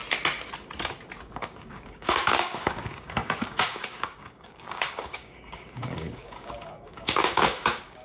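Plastic blister pack and cardboard card of a 1/64 diecast car being pulled apart by hand: clusters of sharp crackles and snaps, loudest about two seconds in and again near the end.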